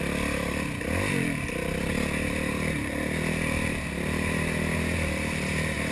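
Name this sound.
dirt bike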